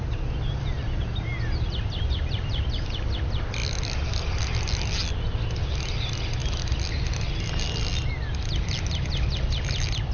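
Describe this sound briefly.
Outdoor ambience of small birds chirping and singing, with one quick run of repeated high notes, over a steady low rumble.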